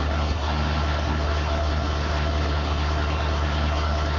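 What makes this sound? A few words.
fireworks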